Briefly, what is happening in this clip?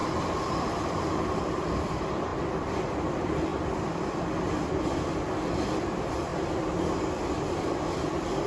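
MTR M-train subway car running, heard from inside the carriage.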